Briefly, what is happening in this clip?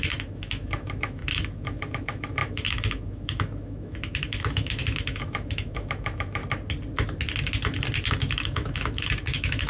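Typing on a Mode 65 custom mechanical keyboard with lubed H1 switches, a POM plate and GMK keycaps: a steady run of keystrokes.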